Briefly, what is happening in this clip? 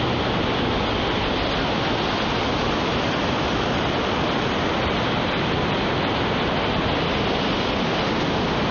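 Ocean surf washing over shoreline rocks: a steady, unbroken rushing noise.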